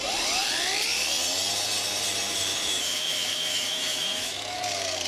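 Angle grinder spinning up, then grinding a flux-core weld down flush on thin 22 gauge sheet steel, a steady high whine with a grinding rasp. Its pitch sags briefly near the end as the disc bears down on the metal.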